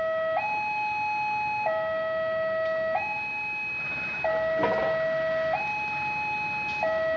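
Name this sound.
warning alarm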